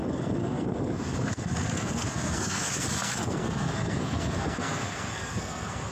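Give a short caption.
Wind buffeting the microphone of a rider on a moving motorbike, over the running noise of the ride.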